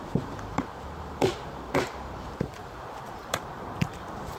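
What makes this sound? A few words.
battoning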